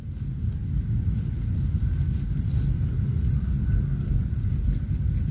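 Low, steady rumble that rises a little over the first second or two, with faint scattered ticks above it.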